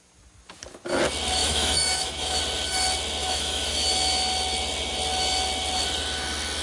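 Table saw running, its blade nibbling away wood to cut rabbets in a board. It comes in suddenly about a second in and runs steadily with a low hum and a high whine.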